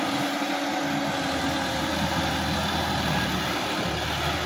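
Sonalika DI-50 RX tractor's diesel engine running steadily under load, with the rear implement working through flooded paddy mud.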